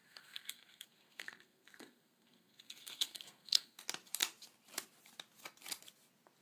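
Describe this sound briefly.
A chocolate surprise egg's plastic toy capsule being handled with a few sharp clicks.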